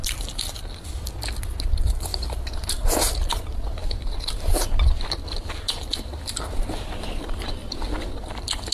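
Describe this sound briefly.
Close-miked eating sounds of a person chewing pork ribs and leafy greens: a steady run of small wet clicks and crunches, busier in a few stretches.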